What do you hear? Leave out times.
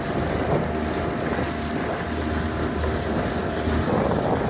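Outboard motor of a following launch running steadily under way, with wind on the microphone.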